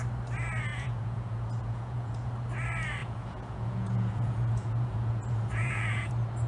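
An animal gives three harsh calls, each about half a second long, a couple of seconds apart, over a steady low hum.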